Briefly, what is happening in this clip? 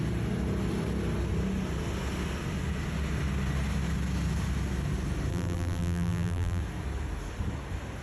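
Steady rumbling hiss of an electric pedestal fan's airflow buffeting the phone's microphone.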